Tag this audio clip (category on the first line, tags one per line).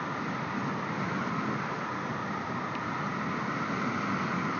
Sound effects > Other
sport
wing
sky
paragliding
filed-recording
wind
flying
fly
air